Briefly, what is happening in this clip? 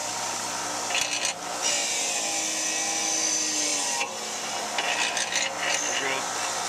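An 8-inch bench grinder's motor running steadily while the rusty blade of a drawknife is held against the wheel, grinding the rust off with a harsh rasping hiss.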